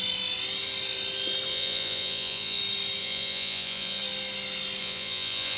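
Brookstone gyro-copter, a small indoor RC toy helicopter, in flight: its electric motors and rotors make a steady high whine over a lower hum.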